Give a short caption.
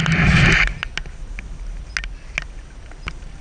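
Seawater sloshing and gurgling over a waterproof camera housing as it is dipped in and out of the water beside a boat, in two rushes.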